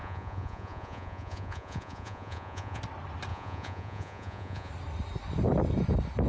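A truck-mounted crane's diesel engine running with a steady low hum while it holds a load on its hook. From about five seconds in, wind buffets the microphone in loud, irregular gusts.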